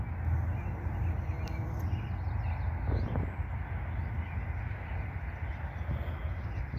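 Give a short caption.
Rural morning ambience.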